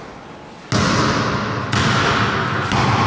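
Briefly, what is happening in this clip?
A basketball bouncing on a sports-hall floor.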